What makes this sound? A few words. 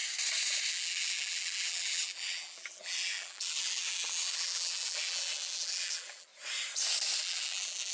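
air hiss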